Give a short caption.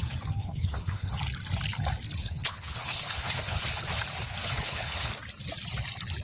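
Water splashing and trickling out through the slats of a woven bamboo box fish trap as it is lifted out of the river shallows.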